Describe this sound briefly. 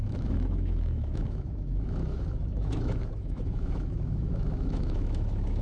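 Irregular knocks and wind noise.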